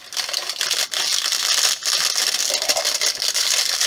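Paper and plastic packaging rustling and crinkling as clip-brick set leaflets and parts bags are handled, with small clicks of plastic bricks throughout.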